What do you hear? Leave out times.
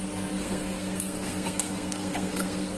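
Eating sounds: chewing, small crunches and the rustle of a paper food wrapper and cardboard box, heard as scattered short crackles and clicks. A steady low hum runs underneath.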